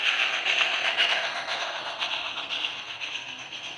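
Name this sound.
model locomotive sound decoder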